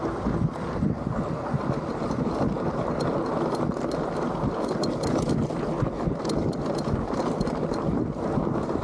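Wind buffeting the microphone while a bike's tyres roll over loose sand and gravel, with many small clicks and rattles from the bike and stones.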